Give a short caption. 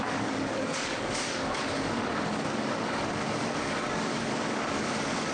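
Old flywheel-type power shear running with a loud, steady mechanical clatter while 16-gauge sheet steel is cut to size. A few sharp clanks stand out.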